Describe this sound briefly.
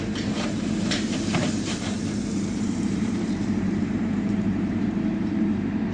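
JCB backhoe loader's diesel engine running steadily as the backhoe works, with scattered clattering as its bucket scrapes and dumps gravel.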